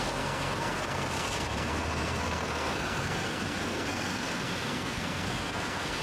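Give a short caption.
Road traffic heard from a moving vehicle on a wet, muddy road: motorcycle and truck engines running under a dense, steady rush of road noise.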